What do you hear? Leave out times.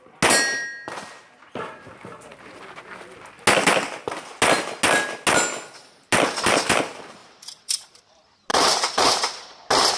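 Rapid 9mm pistol fire from a Glock 34 shooting a practice stage, about twenty shots in quick strings.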